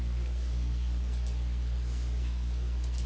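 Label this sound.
computer mouse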